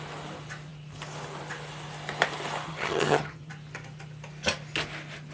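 Scattered clicks and knocks from boilie-making tools and dough being handled, over a steady low hum; the loudest clatter comes about two and a half seconds in.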